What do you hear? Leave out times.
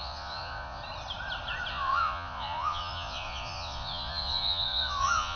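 A dense chorus of birds chirping.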